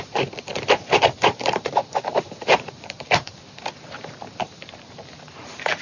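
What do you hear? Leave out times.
Hands handling a small leather handbag up close: scattered light clicks and taps from its metal zip pulls and hardware.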